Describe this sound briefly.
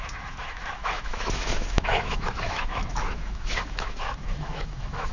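Dog making short, repeated calls scattered through the stretch, over a steady low rumble.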